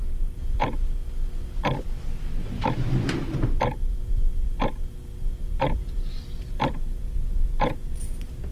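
A clock ticking steadily, about once a second, with a soft rustle about two and a half seconds in.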